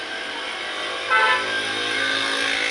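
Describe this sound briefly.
Road traffic running steadily.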